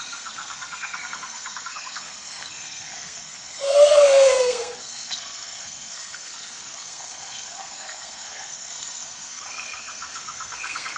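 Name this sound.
elephant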